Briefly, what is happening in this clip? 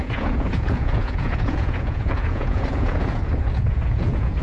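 Mountain bike descending a rough dirt trail: steady wind on the microphone over the rattle of the bike and many small knocks from the tyres and frame on the ground.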